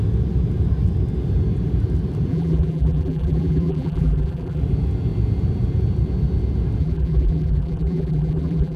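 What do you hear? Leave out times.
Embraer 190's GE CF34-10E turbofan engines at take-off thrust, heard inside the cabin during the take-off roll: a loud, steady rumble of engine and runway noise with a faint high whine above it.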